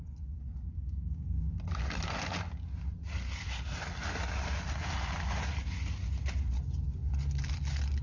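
Crinkly paper wrapping being handled and torn close to the microphone. Quiet at first, it turns into a louder tearing about two seconds in, then a steady rustle for the rest.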